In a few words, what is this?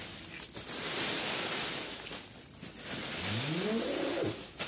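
rake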